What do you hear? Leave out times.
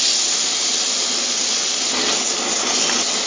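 Raw leg of lamb sizzling in hot oil in a large frying pan, seared on high heat to brown only its surface.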